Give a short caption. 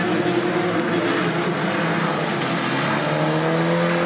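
BMW Z4 roadster sliding on a wet track.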